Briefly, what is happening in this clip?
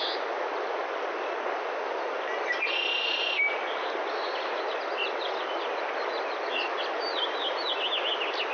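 Songbirds singing in quick runs of short chirps.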